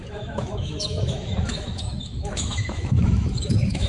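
Badminton play on a wooden sports-hall floor: footfalls, squeaking shoes and sharp racket hits on shuttlecocks, with the loudest thud about three seconds in, among players' voices in the echoing hall.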